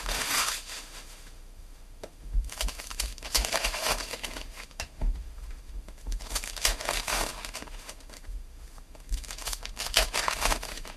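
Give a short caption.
Trading-card pack wrappers being torn open and crinkled.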